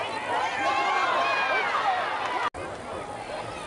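A crowd of spectators yelling and cheering, many voices overlapping with no words standing out. The sound drops out for an instant about two-thirds of the way through, where the recording cuts.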